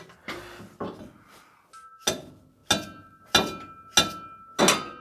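A hammer striking an old pickup shock absorber five times, about two-thirds of a second apart, each blow a sharp metallic clank with a brief ring. The blows are knocking the shock's rubber bushing loose from its upper mounting stud.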